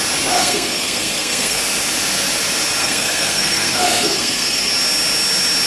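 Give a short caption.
Machine spindle drilling steel with a Dormer R457 solid carbide drill under coolant spray: a steady hiss with a high, even whine.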